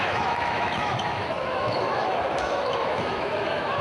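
A basketball bouncing on a hardwood court a few times, with crowd voices throughout.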